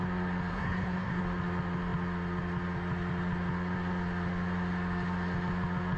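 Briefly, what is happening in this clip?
Kids' ATV engine running at steady revs, heard close up from the machine carrying the camera.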